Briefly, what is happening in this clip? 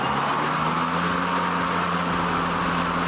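Ryobi 40V HP battery-powered lawnmower's brushless electric motor and blade running at full speed.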